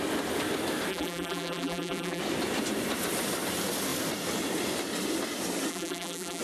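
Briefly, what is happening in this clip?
Steam train running by: a rapid clatter.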